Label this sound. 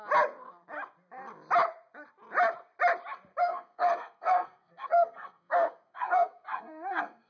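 dog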